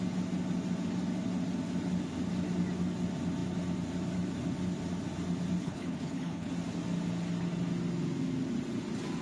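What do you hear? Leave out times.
Electric gear motors and hydraulic lift of a stainless steel continuous frying machine running with a steady low hum during a test of the hydraulic mesh-belt lift.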